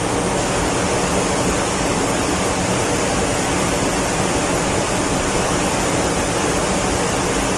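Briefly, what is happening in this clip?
Ōko Falls, a tall waterfall, pouring into its plunge pool: a steady, unbroken rush of falling water.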